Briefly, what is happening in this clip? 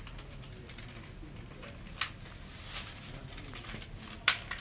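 Plastic blister packaging of a set of bicycle brake pads being handled and opened by hand: scattered small clicks and a short crinkle.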